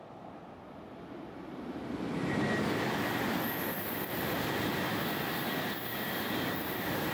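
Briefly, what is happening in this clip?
Two Shinkansen bullet trains passing at high speed, one after the other.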